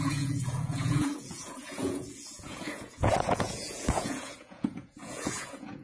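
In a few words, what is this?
milking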